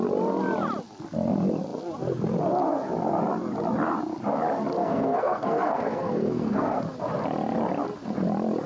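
Lions fighting: snarls, growls and roars one after another without a pause, rising and falling in pitch.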